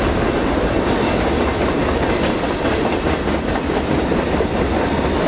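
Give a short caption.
Enclosed autorack freight cars rolling past: steady noise of steel wheels on the rails, with faint clicks as the wheels pass over the rail joints.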